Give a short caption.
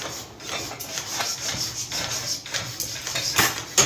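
Metal clinking, tapping and scraping as a long steel rod is worked through the bores of a cast-iron sewing machine body with a T-handle wrench.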